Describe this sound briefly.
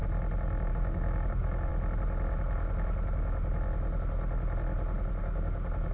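Light airplane's piston engine and propeller running at low power while taxiing, heard inside the cabin as a steady low drone.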